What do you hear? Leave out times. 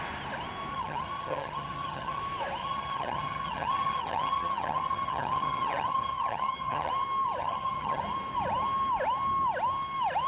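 Ambulance siren on a fast yelp.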